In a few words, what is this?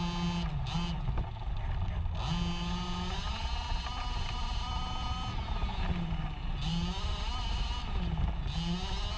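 RC car engine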